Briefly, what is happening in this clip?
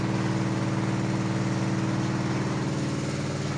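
Steady hum of a running motor or engine.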